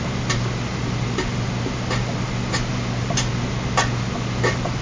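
Sharpie felt-tip marker making short shading strokes on paper: about eight faint, scratchy ticks, roughly one every two-thirds of a second.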